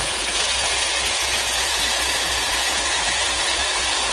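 Shrimp, fish and chicken patties sizzling steadily in oil in a flat frying pan, with a little water added to the pan.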